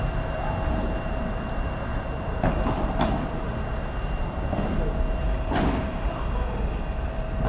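Padel ball being hit back and forth with solid padel rackets: about four sharp pops a few seconds apart, two of them close together about three seconds in. A steady low rumble and a thin high whine run underneath.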